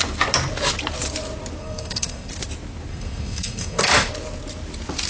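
Pen scratching on a paper form lying on a counter: a run of short, scratchy strokes, with one louder rasping noise about three and a half seconds in.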